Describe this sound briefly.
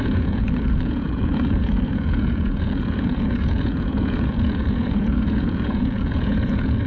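Steady wind rush and buffeting on the microphone of a handlebar-mounted action camera, with the road bike rolling along at speed.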